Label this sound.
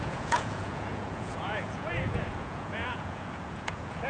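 voices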